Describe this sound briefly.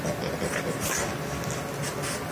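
An adult Boston terrier and its puppy play-wrestling and mouthing on a quilted bedspread: scattered soft rustles and small mouth sounds.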